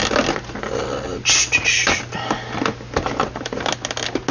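Cardboard packaging rustling and a plastic Nerf blaster shifting and knocking in its box as it is handled. Scattered rustles and light clicks, with one sharp click near the end.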